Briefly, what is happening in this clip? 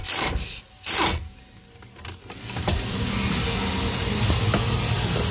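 Air ratchet loosening the 13 mm steering-column bolts.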